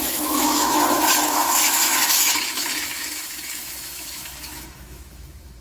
Sound effects > Objects / House appliances
WATRPlmb-Samsung Galaxy Smartphone, CU Pushbutton Sloan Toilet Flush Nicholas Judy TDC
A push-button sloan toilet flush. Recorded at Best Buy.
button, flush, Phone-recording, push, pushbutton, toilet